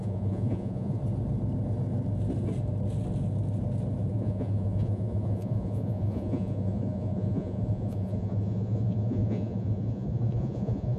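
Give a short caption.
Passenger train running on rails, heard from inside the carriage: a steady rumble with scattered wheel clicks over rail joints.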